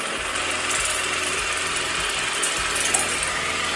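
Oral-B water flosser's motor and pump running steadily on its sensitive setting, spraying a constant stream of water into the mouth.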